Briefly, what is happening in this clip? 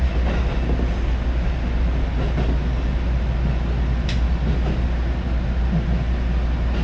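Steady low rumble of a JR Joban Line commuter train heard from inside the passenger car as it runs into a station platform, with a few light clicks.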